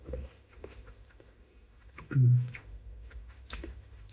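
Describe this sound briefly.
A man sipping perry from a glass and working it around his mouth.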